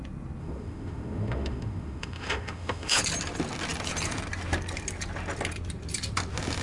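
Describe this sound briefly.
Clicks and rustling over a low steady hum.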